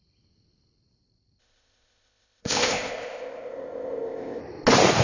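Two gunshots about two seconds apart, the first a little over two seconds in, each a sharp crack that trails off in echo over about a second.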